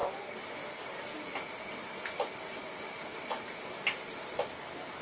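Night crickets chirping in a steady high-pitched chorus, with a few faint scattered clicks.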